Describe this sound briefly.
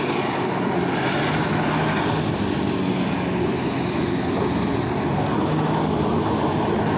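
Personal watercraft engine running steadily, pumping water up a hose to a Jetovator water-jet bike, with a broad hiss from the jets. The engine note shifts a little now and then.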